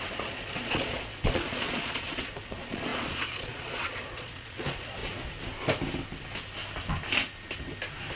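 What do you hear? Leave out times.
Clear plastic wrapping crinkling and cardboard box flaps rustling as a plastic-wrapped carry case is lifted out of a cardboard box, with a few dull knocks of the case and box.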